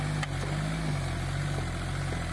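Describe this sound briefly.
Tractor engine running steadily, its pitch wavering a little.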